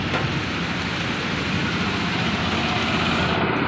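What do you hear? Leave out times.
Heavy rain falling steadily on a corrugated metal roof, a constant even hiss with no breaks.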